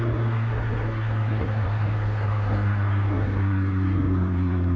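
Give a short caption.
Exhaust of a 2010 Toyota Corolla XRS's 2.4-litre four-cylinder through a Borla aftermarket system, heard right at the tailpipe while driving.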